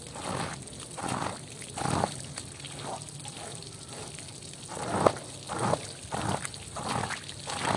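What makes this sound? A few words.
rug washing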